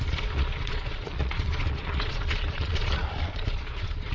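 Wind buffeting the microphone as an unsteady low rumble, with scattered faint knocks and scuffs from movement along the trail.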